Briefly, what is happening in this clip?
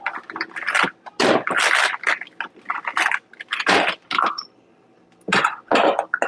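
Small kitchen utensils clinking and rattling as they are handled and dropped into a plastic basket: a string of irregular short clatters with brief pauses between them.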